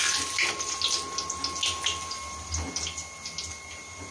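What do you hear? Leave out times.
Puris deep-frying in hot oil in a steel kadhai.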